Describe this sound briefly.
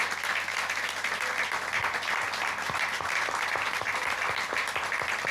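An audience applauding.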